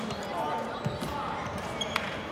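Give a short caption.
Badminton rally on a wooden gym court: sharp racket strikes on the shuttlecock.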